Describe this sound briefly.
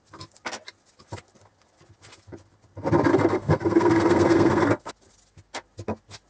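Gloved hands handling and packing small items into a small metal tin: light rustles, taps and clicks.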